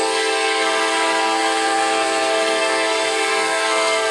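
CSX freight locomotive's air horn sounding one long, steady blast, starting abruptly, as the train approaches a grade crossing: part of its warning signal for the crossing.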